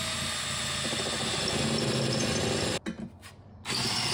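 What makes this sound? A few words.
power drill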